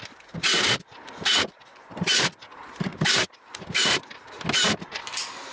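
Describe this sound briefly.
Screwdriver driving screws into a stainless steel piano hinge.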